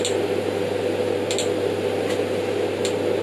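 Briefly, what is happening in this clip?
About six light, sharp clicks of controls being pressed, spaced unevenly, as the signal frequency is turned down, over a steady low electrical hum.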